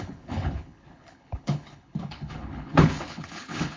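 A refrigerator door being opened while items inside are handled, making a series of irregular knocks, clunks and rustles. The loudest comes about three seconds in.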